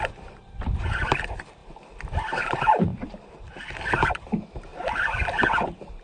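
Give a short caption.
Ryobi Virtus 7000 spinning reel being cranked to retrieve a hooked fish.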